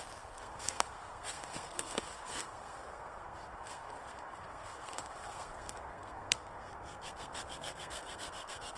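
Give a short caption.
Dry dead branches being gathered for firewood: wood scraping and rubbing, with a few sharp cracks of dry wood snapping.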